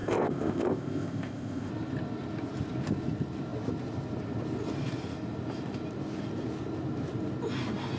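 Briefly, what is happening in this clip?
Rubber fuel filler-neck hose being forced onto a T fitting by hand.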